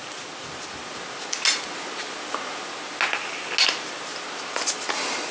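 Plastic leveling foot being screwed onto the end of a metal shelf rod by hand: a handful of sharp, scattered clicks of plastic on metal, most of them between about one and a half and four and a half seconds in, with a short scrape near the end.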